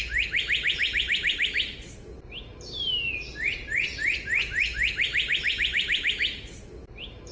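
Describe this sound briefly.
Northern cardinal singing.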